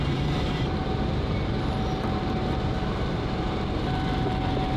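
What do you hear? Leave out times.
Steady mechanical din of foundry machinery running, with a thin steady whine that comes and goes.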